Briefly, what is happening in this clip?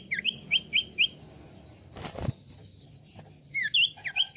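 Common iora (cipoh) singing.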